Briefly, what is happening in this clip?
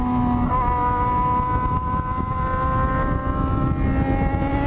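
Yamaha XJ6's 600 cc inline-four engine under way, its pitch rising and falling with the throttle, with wind rush.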